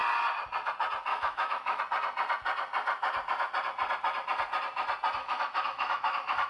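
Sound decoder (SoundTraxx Tsunami 2) in a model Union Pacific articulated steam locomotive: a steady multi-tone steam whistle blast that cuts off about half a second in, then fast, even exhaust chuffs as the locomotive runs.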